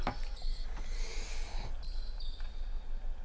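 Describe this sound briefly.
Basketball dribbled on a hardwood gym floor.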